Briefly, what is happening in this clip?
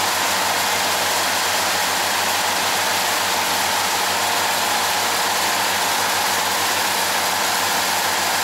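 Yanmar AE447 combine harvester running steadily at work, its diesel engine and cutting and threshing machinery making one unbroken loud drone with a lot of hiss, without change.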